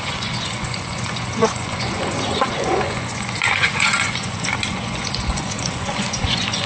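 Food frying in a pan with a faint, steady sizzle, broken by a few sharp clicks of a utensil stirring in the pan. The loudest click comes about two and a half seconds in, and a quick cluster follows about a second later.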